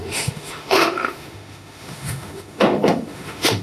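Several short knocks and clatters as a galvanized spiral ventilation duct is handled and its plastic end caps are pulled off, the loudest about a second in.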